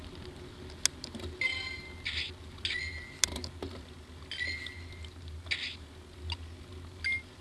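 Steady low rumble of wind and road noise on a bicycle-mounted camera while riding, with four short, high, squeaky chirps between about one and a half and five and a half seconds in and a few sharp clicks.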